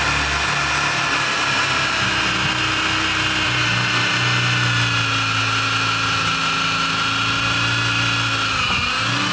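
A 450 W electric drill with an 8 mm bit boring through a wooden beam, its motor running at a steady whine. It runs held down in speed because the power station's X-Boost mode throttles the drill to the station's 300 W maximum. The pitch dips slightly near the end.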